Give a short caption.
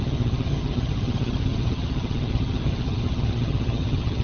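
Zero-turn mower's engine idling steadily.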